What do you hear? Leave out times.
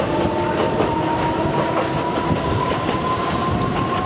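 Konan Railway Owani Line electric train running, heard from inside the car at an open window.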